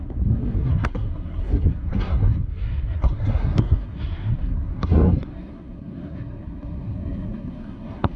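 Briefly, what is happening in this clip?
Gusty wind rumbling on a head-mounted action camera's microphone, with irregular sharp knocks of a basketball bouncing on an outdoor hard court.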